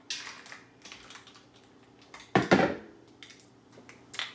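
Kitchen handling sounds as a plastic bag holding raw salmon is handled: short rustles near the start and again near the end. A loud thump comes a little past halfway.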